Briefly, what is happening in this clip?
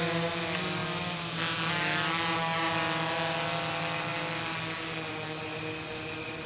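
Gaui 330X electric quadcopter hovering.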